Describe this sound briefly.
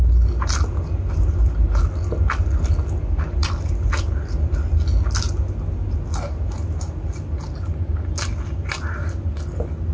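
Someone chewing and biting crispy battered fried chicken (ayam geprek), giving many sharp, irregular crunches and mouth clicks.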